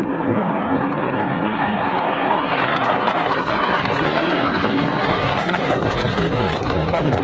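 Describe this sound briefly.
Panavia Tornado's twin RB199 turbofans at take-off power, a loud steady jet noise as the aircraft accelerates down the runway.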